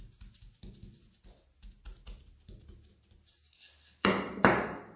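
Wooden rolling pin tapping down on a slab of laminated croissant dough to flatten the enclosed margarine, soft thumps about three or four a second. About four seconds in come two louder knocks.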